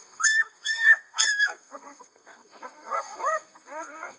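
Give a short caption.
Five-day-old German Shepherd puppies squeaking and whimpering.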